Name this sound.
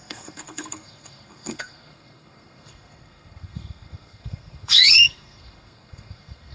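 chirp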